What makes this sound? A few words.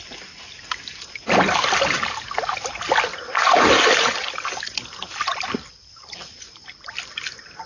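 water splashing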